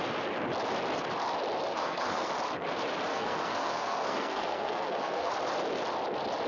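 Strong wind buffeting the camera microphone: a loud, steady rushing noise.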